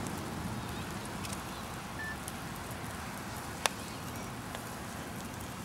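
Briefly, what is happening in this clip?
Beach fire burning sneakers.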